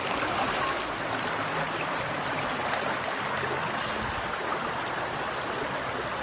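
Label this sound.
stream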